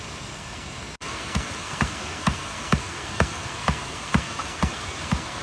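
A steady rush of water in the background; from about a second in, a digging tool strikes earth and stone in an even rhythm, about twice a second.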